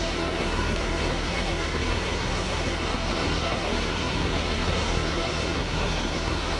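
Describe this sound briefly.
Steady drone of apron machinery around a parked Boeing 777-200 at the gate, with a low hum underneath.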